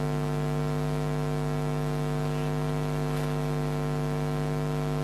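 Steady electrical mains hum in the recording, a low buzz with a row of even overtones and nothing else over it.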